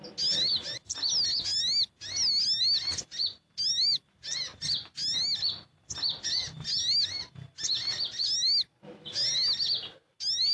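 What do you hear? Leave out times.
Bird-lure recording of small birds' calls, sogon and kolibri ninja (a sunbird) together: rapid, high-pitched, excited chirping in quick arching notes.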